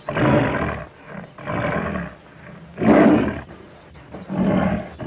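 A lion roaring in four loud bursts, each under a second long, with short pauses between them.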